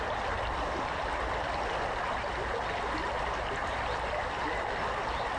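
Shallow river water flowing steadily, an even rushing hiss.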